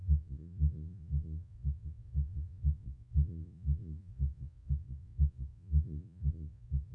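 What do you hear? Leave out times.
Human heartbeat, recorded up close: a steady, regular run of low, muffled thumps.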